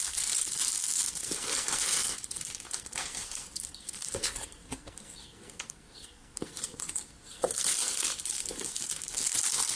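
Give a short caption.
Plastic packaging crinkling in irregular bursts as plastic-sleeved notebooks and a bubble-wrap mailer are handled and lifted out of a cardboard box.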